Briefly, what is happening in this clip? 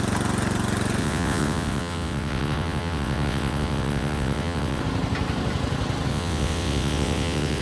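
Wheel Horse garden tractor engine running steadily while riding along.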